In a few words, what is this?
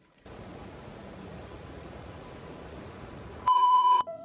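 river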